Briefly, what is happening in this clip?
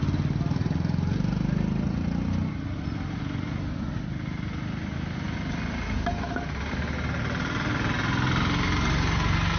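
Hacksaw cutting through green bamboo.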